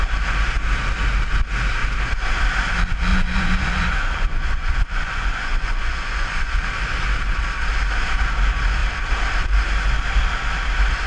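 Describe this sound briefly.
Wind buffeting a helmet-mounted GoPro 3 camera's microphone during a ski descent, a steady loud rumble, with the hiss of skis sliding over groomed snow.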